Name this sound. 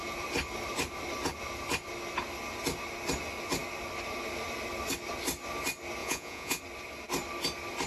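forging hammer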